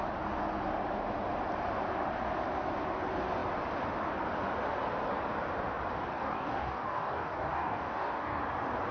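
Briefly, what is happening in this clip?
Steady roar of motorway traffic: tyre noise and engines of passing lorries and cars.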